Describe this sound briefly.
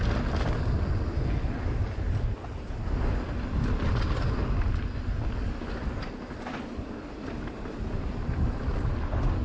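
Mountain bike riding down a dirt trail: wind buffets the microphone over a steady low rumble of tyres and bike, with scattered knocks and rattles as it hits bumps.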